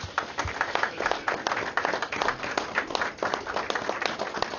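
A small crowd applauding, many hands clapping at once.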